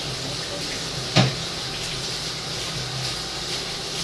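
Tap water running steadily into a kitchen sink as something is washed, with one sharp knock about one and a half seconds in.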